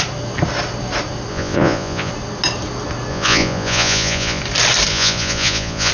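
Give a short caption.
A spoon clicking and knocking against a glass mixing bowl as rice is stirred, a dozen or so separate knocks.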